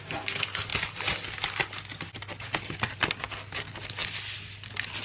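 Granulated sugar being poured into a glass mixing bowl on top of flour: a dense, rapid crackle of falling grains.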